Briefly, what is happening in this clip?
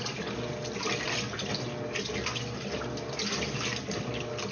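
Electrolux LTC10 top-load washing machine agitating on its low water level: continuous sloshing and splashing of water and clothes around the agitator, over a steady motor hum.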